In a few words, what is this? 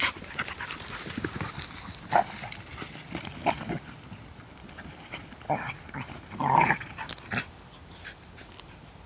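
dog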